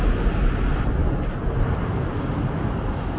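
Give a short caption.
Outdoor city ambience: a steady low rumble, with faint voices of people passing.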